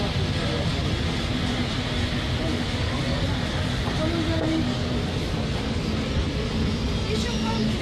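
Street ambience: indistinct chatter of passers-by over a steady low rumble, with one sharp click about four and a half seconds in.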